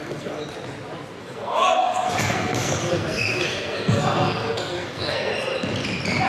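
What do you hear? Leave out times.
Futsal being played in a large echoing sports hall: the ball thuds as it is kicked and bounces on the wooden court.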